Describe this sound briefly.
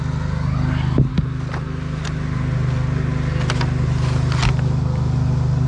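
Steady low drone of a running motor, with scattered knocks and taps of hand work on metal flashing and the shingles.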